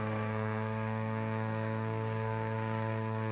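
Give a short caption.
Radio-controlled model airplane's engine heard from a camera mounted on the plane, its speed rising and falling through aerobatics.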